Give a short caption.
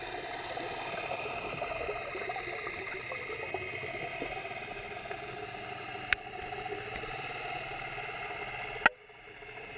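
Steady underwater drone with a few faint held tones, heard through an action camera's waterproof housing, like a motor carried through the water. Four sharp clicks cut through it.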